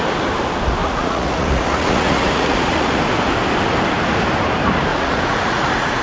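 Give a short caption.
Surf washing onto a sandy beach, with wind rumbling on the microphone.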